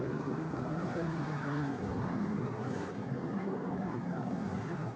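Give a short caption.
A pack of Brisca F1 stock cars racing, their V8 engines running loud and continuous, the pitch rising and falling as the cars lap and pass.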